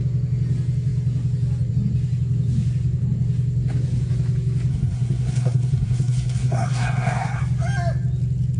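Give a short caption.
A steady low engine drone.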